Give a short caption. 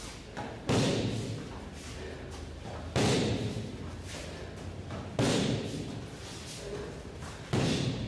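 Boxing glove striking a handheld focus mitt.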